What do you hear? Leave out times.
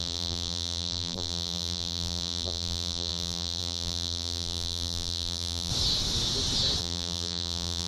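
Steady, high-pitched chorus of insects trilling in a grassy field, with a fast, even pulse.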